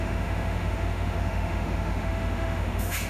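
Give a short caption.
Trinity Railway Express diesel-electric passenger locomotive standing at idle.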